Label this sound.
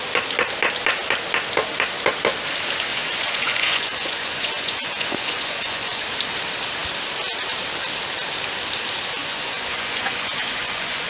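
machete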